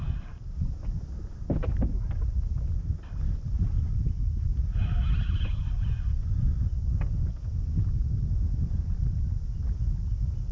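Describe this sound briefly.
Wind rumbling on the microphone, with several short bursts of whirring from a spinning reel being cranked.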